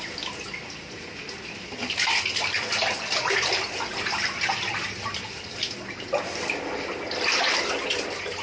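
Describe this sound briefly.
An otter splashing and sloshing about in a shallow water-filled concrete trough, in irregular bursts.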